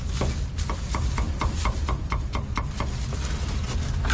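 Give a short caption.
Cleaver chopping on a wooden chopping block in quick, irregular strikes, over a steady low rumble of traffic.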